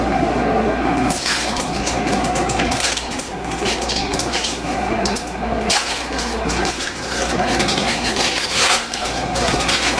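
Plastic wrappers of individually wrapped cheese slices crinkling and crackling as they are peeled open by hand, in irregular clusters of crackles over a steady background hum.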